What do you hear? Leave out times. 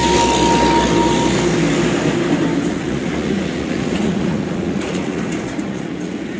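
Steady rumble and hiss of a passing vehicle.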